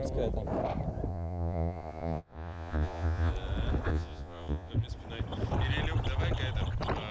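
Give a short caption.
Wind buffeting an action camera's microphone high on an open tower.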